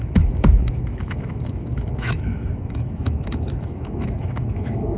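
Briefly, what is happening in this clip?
Steel flat pry bar scraping and clicking under asphalt roof shingles as roofing nails are pried loose.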